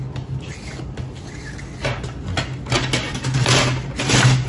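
Clear plastic tubing and cord being handled: scratchy rustling and light clicks, sparse at first, then louder and busier from about two seconds in.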